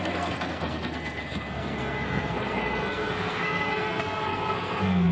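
Kubota combine harvester's diesel engine running steadily, with a thin multi-tone whine over it from about one and a half seconds in until near the end. A louder, low-pitched pulsing sound comes near the end.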